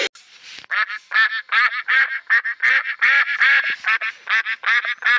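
A loud animal call cuts off just after the start. About half a second in, a flock of white domestic geese starts honking in short, repeated calls, about four a second, overlapping one another.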